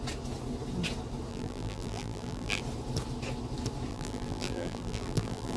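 Steady low machine hum of a shop's background, with a few faint steady tones, and light clicks and rustles scattered through it, with one sharper tick near the end.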